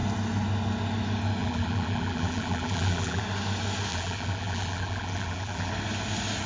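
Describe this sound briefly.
New Holland TC5.30 combine harvester running steadily as it harvests wheat: a constant engine drone.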